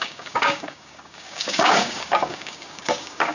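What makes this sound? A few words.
branches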